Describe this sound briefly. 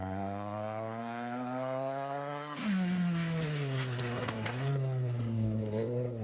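Rally cars, VW Golfs among them, driven flat out in a run of short clips. The engines rev high, their pitch climbing through each gear and dropping back at every shift or lift, with abrupt jumps in sound where the clips cut.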